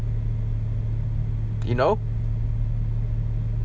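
A steady low rumble or hum throughout, with a man briefly saying "you know?" about two seconds in.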